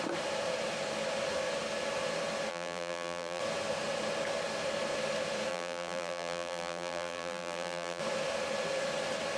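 Steady background hiss with a faint hum, and two light clicks just after the start as hands handle the opened laptop's parts.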